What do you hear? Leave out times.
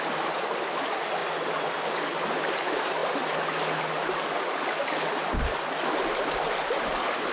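Shallow, rocky creek water running steadily over stones.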